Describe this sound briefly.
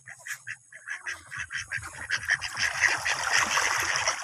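A flock of domestic ducks quacking and chattering in short, repeated calls.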